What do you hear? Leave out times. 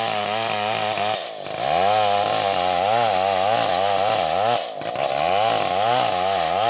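Stihl 070 two-stroke chainsaw running at full throttle while ripping a log lengthwise, its engine pitch wavering up and down as the chain bites and frees in the wood.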